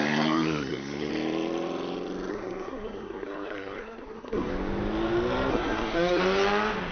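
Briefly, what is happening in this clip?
1993 Honda CBR900RR Fireblade's inline-four engine.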